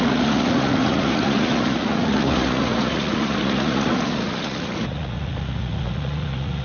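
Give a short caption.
Nissan Patrol's V8 engine running as the 4WD drives through a shallow river crossing, with water rushing and splashing around the wheels for most of the time.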